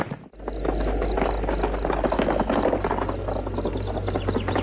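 Crickets chirping steadily, about four short high chirps a second, with irregular clopping of horses' hooves underneath. Both start about half a second in, after a moment of near silence.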